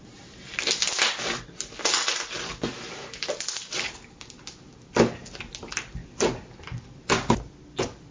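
Thick, glossy slime being kneaded and pressed by fingers, popping its trapped air bubbles: a run of dense crackling over the first few seconds, then a handful of separate sharp pops as a finger pokes into it.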